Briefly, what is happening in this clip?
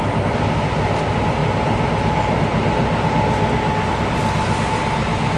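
Steady running noise inside a First Great Western High Speed Train passenger coach travelling at speed: wheels on the rails with a low, even hum.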